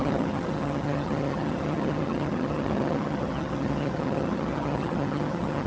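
Wild honey bee swarm clustered on a tree branch, buzzing: a steady, even drone of many wings.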